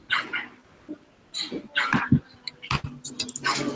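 Sparse, faint computer mouse clicks, the two sharpest about two and three seconds in, with soft faint noises between them.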